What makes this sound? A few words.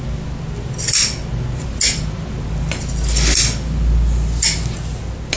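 clicks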